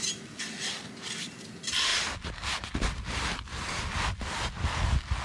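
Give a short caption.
Repeated rubbing and scraping strokes.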